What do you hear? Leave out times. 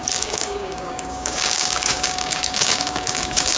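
Clear plastic bag crinkling in irregular bursts as a model airplane is worked out of its wrapping.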